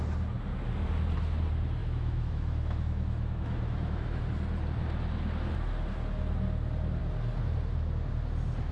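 Sportfishing boat's engines running steadily at trolling speed, a low drone, over the rushing hiss of the wake and wind on the microphone.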